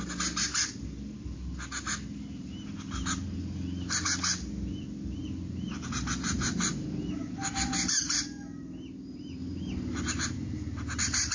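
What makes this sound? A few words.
woodpecker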